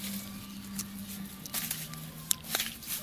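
A steady low background hum with a few faint clicks, then a man's voice just before the end.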